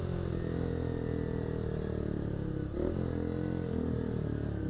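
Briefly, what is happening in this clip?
160 cc motorcycle engine under way, its pitch climbing and dropping back at each of several gear changes.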